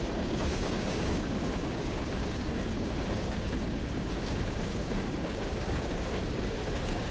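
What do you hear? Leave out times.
Freight train of hopper cars rolling past: a steady, loud rumble with the clatter of steel wheels on the rails.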